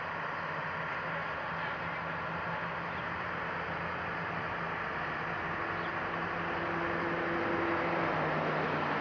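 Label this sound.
crane engine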